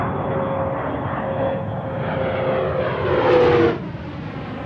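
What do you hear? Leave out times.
Jet aircraft passing over the runway.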